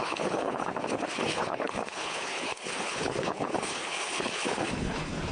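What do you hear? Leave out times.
Hurricane wind and driving rain, with gusts buffeting the microphone and many sharp crackles.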